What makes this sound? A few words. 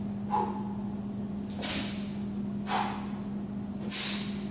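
hopping person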